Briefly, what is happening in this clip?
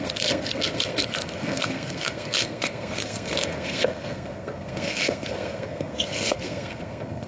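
Bushcraft knife cutting a raw onion on a small wooden board: an irregular string of crisp snicks and taps as the blade goes through the onion and meets the board, some spaced out and others in quick runs.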